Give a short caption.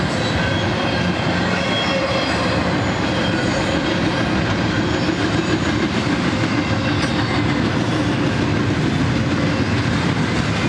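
Double-stack container well cars of a freight train passing close by: a steady, loud noise of steel wheels running on the rails, with faint high-pitched wheel squeal.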